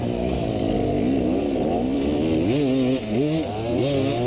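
Dirt bike engine under way, its pitch rising and falling as the throttle is opened and closed, with a short drop in revs about three seconds in.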